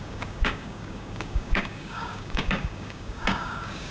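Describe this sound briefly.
Slow footsteps of shoes on a wooden floor.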